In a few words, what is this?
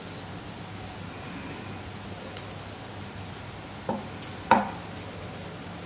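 knitting needles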